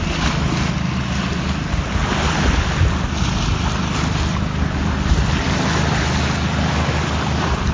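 Sailboat's outboard motor running with a steady low hum while motor sailing, under the rush of water past the hull and wind on the microphone.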